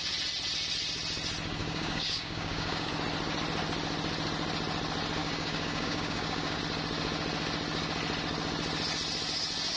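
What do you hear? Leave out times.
Homemade circular sawmill, its blade driven by a stationary engine, sawing a coconut-wood log. The engine runs steadily throughout.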